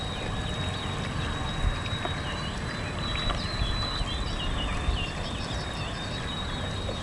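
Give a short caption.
Outdoor pond ambience: a low, uneven wind rumble on the microphone, with faint chirping bird calls and a faint steady high whine.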